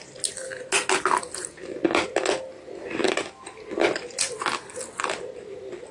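Slate pencil being crunched and chewed between the teeth with the mouth closed: sharp, irregular crunches about once or twice a second, with softer grinding between.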